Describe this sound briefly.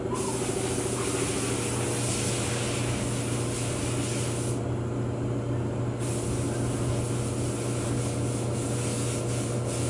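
A steady hiss.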